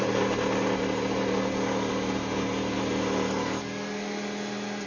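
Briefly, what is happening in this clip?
Jigsaw mounted upside down under a table, running and cutting through a small block of wood.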